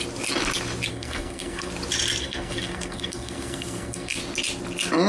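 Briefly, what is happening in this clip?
Capuchin monkey eating corn puffs: a run of small, crisp crunches and clicks as it chews.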